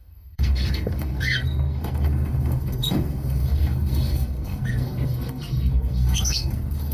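Short, shrill chirps from caged lovebirds, scattered a few times over a steady low rumble that starts about half a second in. A sharp click sounds about two and a half seconds in.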